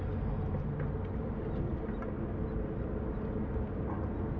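Wind buffeting the microphone on an open boat, a steady low rumble, with a faint steady engine hum underneath and a few small ticks.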